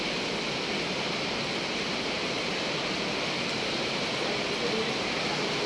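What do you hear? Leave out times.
Heavy rain falling steadily.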